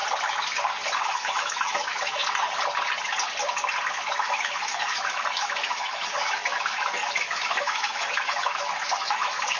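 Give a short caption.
Steady running, splashing water in a turtle tank.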